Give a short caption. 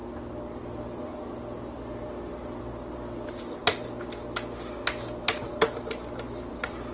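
A spatula scraping and tapping against a plastic pitcher and soap mould while soap batter is spread, giving scattered light clicks.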